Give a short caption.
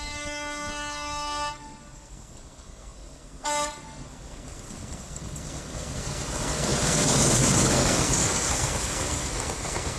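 Indian diesel express train passing at speed.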